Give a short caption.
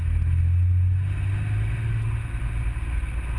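Vehicle engine and tyre noise heard from inside the cab while driving on a dirt road: a low engine drone that swells and eases several times as the throttle changes.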